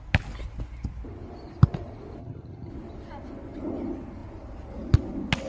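Footballs being kicked and hitting a goalkeeper's gloves and the ground: a sharp thump right at the start, then about four more thumps, two of them close together near the end.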